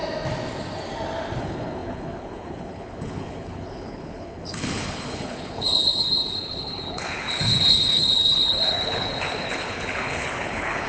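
Two long blasts of a referee's whistle in quick succession just past the middle, the loudest sound here, over players' voices and the thumps of a volleyball in a gym.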